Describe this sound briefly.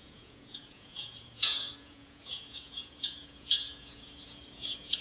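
Garlic, peppers and tomato sizzling in hot oil in a large frying pan, a steady high hiss.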